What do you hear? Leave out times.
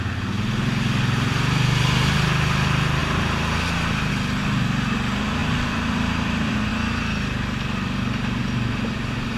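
ATV engine running steadily, its pitch rising and falling with the throttle as it works along a rough trail.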